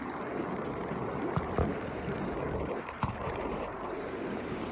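Creek water rushing steadily over a rocky bed, with a few short sharp knocks, the loudest about two seconds in and another a little after three seconds.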